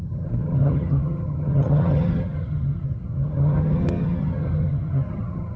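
Car engine revved while stationary, its pitch climbing and falling back twice, about two seconds apart.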